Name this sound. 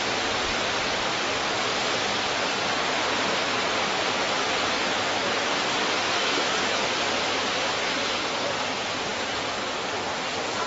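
rushing noise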